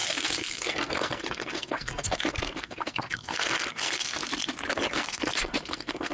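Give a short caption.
Close-miked crunchy biting and chewing of crispy fried rolls, the crisp coating crackling in repeated louder bouts. The audio is sped up to double speed.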